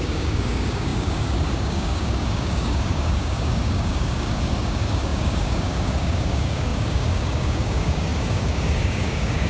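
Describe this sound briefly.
Floodwater pouring over a dam's overflow spillway: a loud, steady rush of falling water. The reservoir is above its maximum capacity and spilling.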